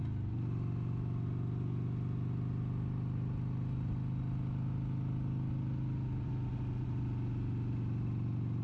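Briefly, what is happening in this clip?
1996 Harley-Davidson XLH883 Sportster's 883 cc air-cooled V-twin running on the road. It pulls away and accelerates through the gears, the pitch climbing and dropping back at each of three upshifts.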